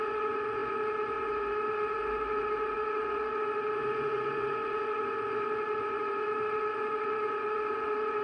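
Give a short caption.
DCC sound decoder in a model Class 37 diesel playing a Mirrlees-engined Class 37 sound through a small EM2 speaker.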